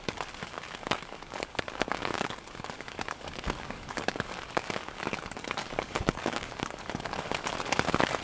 Dartington, Devon, UK - soundcamp2015dartingtontent rain and chopping wood